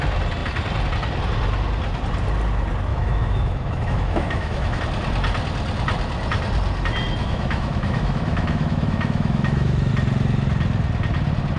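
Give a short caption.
Busy city road traffic heard from a moving motorbike: a steady mix of engines and road noise.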